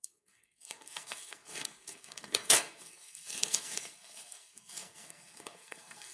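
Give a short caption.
Newspaper rustling and tearing in short, irregular bursts as small pieces are torn off and pressed onto glued paper.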